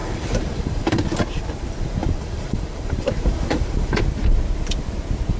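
Vehicle engine running, a low steady rumble heard from inside the cab, with several sharp clicks and knocks of things rattling or being handled; the loudest comes about half a second in.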